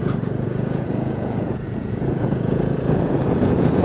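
Bajaj Dominar 250's single-cylinder engine running as the motorcycle is ridden over a rough dirt track, getting a little louder near the end.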